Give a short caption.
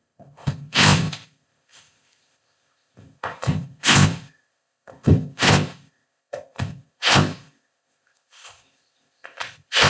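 Cordless pin nailer firing pins into a pine shelving upright again and again.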